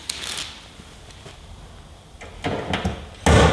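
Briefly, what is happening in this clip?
Stud-welding dent puller at work on a car body panel: a few light clicks and knocks.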